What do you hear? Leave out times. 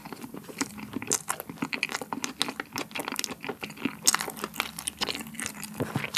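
A person biting into and chewing a soft bun filled with corn-flavoured whipped cream, close to the microphone.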